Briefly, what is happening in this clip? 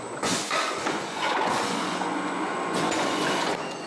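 Pneumatic shell-closing packing machine working, with irregular clicks and knocks from its moving parts as the filled tooth-powder shells are closed.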